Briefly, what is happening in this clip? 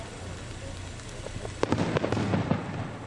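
Aerial fireworks shells bursting overhead.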